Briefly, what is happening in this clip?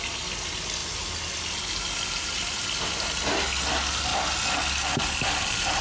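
Tap water running steadily into a stainless steel sink onto snakehead fish.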